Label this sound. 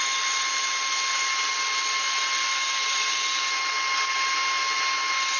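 bandsaw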